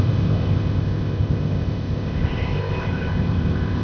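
Low steady background rumble, with a faint held pitched tone, like a distant horn, coming in about two and a half seconds in.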